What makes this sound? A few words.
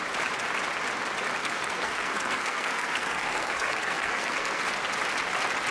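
audience applause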